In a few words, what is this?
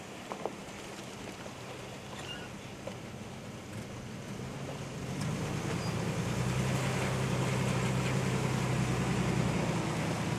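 car engine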